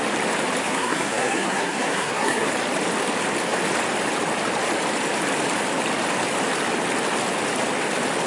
Gurgling rapids in a moderate size river